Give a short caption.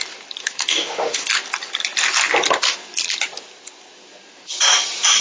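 Crumpled paper rustling and crinkling in short, irregular bursts as stalks of weeds are laid on it and handled.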